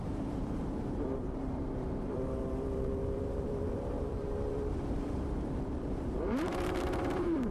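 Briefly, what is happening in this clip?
Kawasaki Z900's inline-four engine running hard at highway speed, its pitch sliding down and climbing again with the throttle, over steady wind rush.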